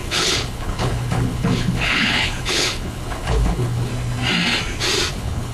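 A man breathing hard from exertion during a bodyweight exercise on a power tower: sharp breaths, mostly in pairs about every two and a half seconds, over a faint low hum.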